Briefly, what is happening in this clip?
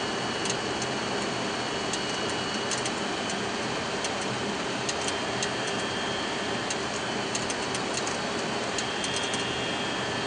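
Steady flight-deck noise of a Boeing 737-200 on final approach: an even rush of airflow and engine noise with a faint steady hum, flecked with scattered light ticks.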